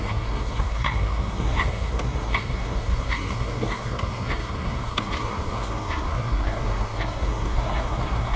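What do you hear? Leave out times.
Birds calling.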